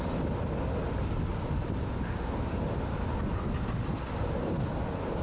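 Wind buffeting the microphone of a scope-mounted camera: a steady, heavy low rumble with no distinct events.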